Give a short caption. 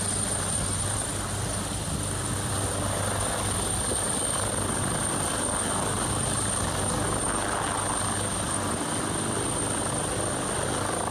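AgustaWestland AW139 twin-turbine helicopter lifting off from a helipad and climbing overhead, its rotor noise steady under a constant high turbine whine.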